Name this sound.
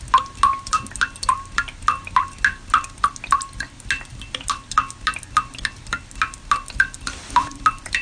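water drops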